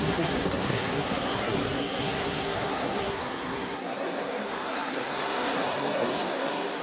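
Steady ocean surf washing onto a sandy beach, with wind buffeting the microphone. The low rumble thins out about halfway through.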